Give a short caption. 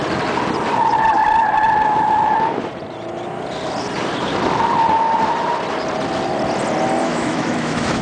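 Car engine running hard and revving up and down.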